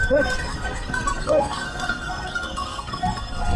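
A flock of sheep bleating, with single bleats about a second apart, over many overlapping steady ringing tones.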